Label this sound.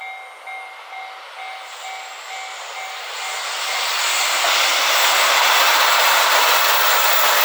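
train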